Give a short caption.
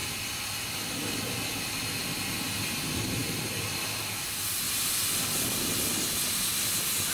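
Steady hiss of steam from the 1897 Soame steam cart's boiler as it is raised in steam.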